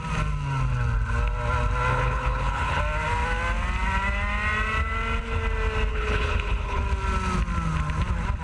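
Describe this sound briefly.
IAME X30 125cc two-stroke kart engine heard onboard at racing speed, its pitch rising along the straights and falling away into the corners several times over.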